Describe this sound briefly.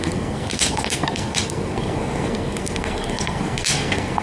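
Wood fire in an open fire pit crackling, with sharp irregular snaps and pops.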